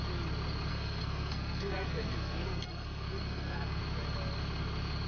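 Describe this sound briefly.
Tow truck engine idling, a steady low hum throughout.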